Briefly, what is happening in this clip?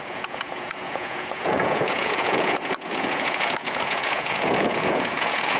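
Heavy rain pelting a car's windshield and body, heard from inside the car.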